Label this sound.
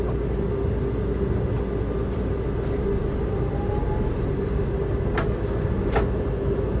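tram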